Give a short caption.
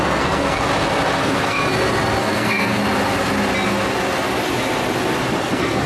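Metra commuter train, a diesel locomotive pulling bilevel gallery cars, rolling past at close range and slowing to a stop at the station.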